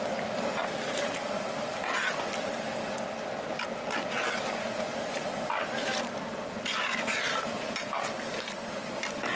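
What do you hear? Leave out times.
A metal ladle stirring a big pot of thick simmering curry: about a dozen short scraping strokes against the pot over a steady bubbling hiss.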